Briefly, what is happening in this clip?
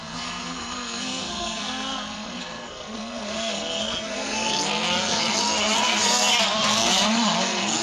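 Several 1/5-scale gas RC trucks' small two-stroke engines revving up and down together as they race, their pitches rising and falling and crossing one another, louder at times as the trucks come nearer.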